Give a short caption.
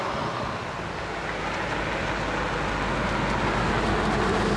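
A GE 44-ton diesel locomotive runs past close by with its engine going.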